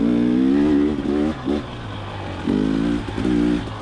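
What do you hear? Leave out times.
2023 Husqvarna TX 300 two-stroke dirt bike engine working up and down on the throttle while riding, its pitch climbing and falling over and over.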